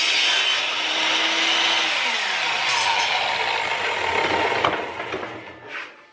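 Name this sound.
miter saw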